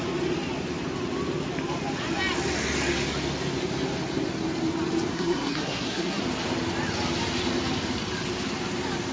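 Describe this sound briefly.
Steady engine hum with traffic noise and background voices.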